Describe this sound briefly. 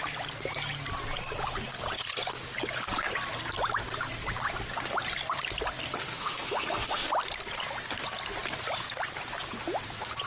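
Pond water trickling and splashing lightly: many small irregular drips and plops over a soft hiss.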